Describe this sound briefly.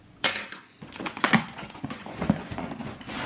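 Packaging handled and opened by hand.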